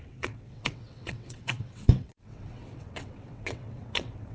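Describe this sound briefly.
Hands kneading soft bread dough in a glass bowl.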